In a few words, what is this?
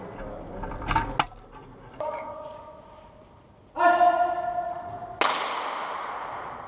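impacts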